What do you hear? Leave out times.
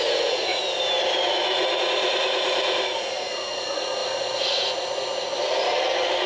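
Wedico radio-controlled Cat 966G scale wheel loader's electric drive and hydraulic pump whining, several tones gliding up and down in pitch as it drives and works the bucket.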